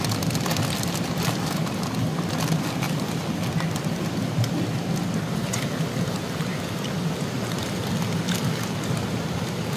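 Steady rain falling, with scattered drops ticking on nearby surfaces.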